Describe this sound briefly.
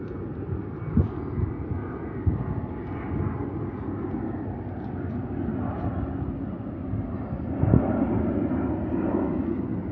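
Steady rumble of an aircraft passing overhead.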